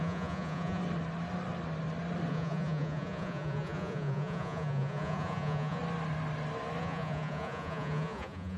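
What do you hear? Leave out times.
A 4WD's engine revved hard and held at high revs while it climbs a rutted dirt track, its pitch wavering as the wheels spin and grip.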